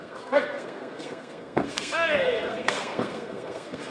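Kickboxing strikes landing: a few sharp slaps of kicks and gloved punches, bunched near the middle, over short shouts from the crowd and corners.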